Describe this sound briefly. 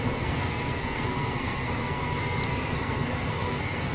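Lennox EL180 furnace's draft inducer blower running steadily with a faint whine.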